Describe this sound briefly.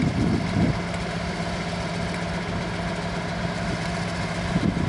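Diesel locomotive engine idling.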